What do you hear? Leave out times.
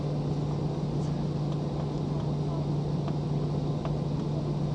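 Airliner cabin noise from a window seat over the wing: the twin jet engines idling while the aircraft taxis, a steady drone with a constant low hum.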